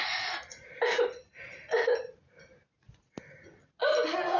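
A girl whimpering and coughing in short choked bursts with her mouth full of food, a few in quick succession, then a longer one near the end. A single sharp click falls in the pause between them.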